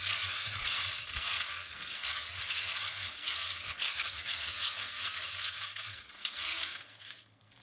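Metal draw tokens rattling and clinking inside a lidded stainless-steel vessel as it is shaken to mix them for a lucky draw. The rattle is loud and continuous and stops just before the end.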